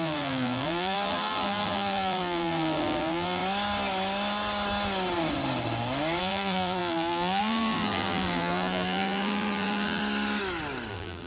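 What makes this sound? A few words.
chainsaw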